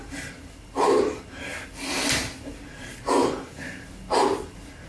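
A man breathing hard from exertion while holding a prone back-extension exercise: five short, forceful breaths, about one a second.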